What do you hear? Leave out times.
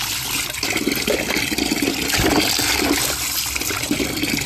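A stream of water pouring into a plastic tub of muddy water, with splashing and sloshing as plastic toy vehicles are swished and rinsed by hand; short splashes and knocks stand out now and then over the steady pour.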